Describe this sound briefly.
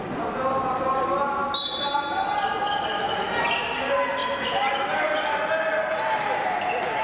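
Sound of an indoor handball match: the ball bouncing on the court floor amid shouting from players and spectators, echoing in a large sports hall.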